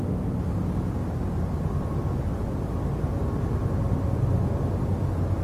Stogi, Danzig, Polen - Stogi Plaza near Gdansk - signals of faraway cranes disembarking vessels early in the morning
Stogi Plaza near Gdansk - signals of faraway cranes disembarking vessels early in the morning. [I used Olympus LS-11 for recording]
Gdańsk, Poland